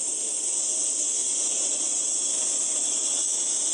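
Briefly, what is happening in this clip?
Diesel-hauled double-stack intermodal freight train passing close below: locomotive engines running and container cars rolling over the rails, heard as a loud steady hiss.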